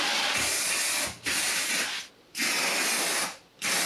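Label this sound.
spray can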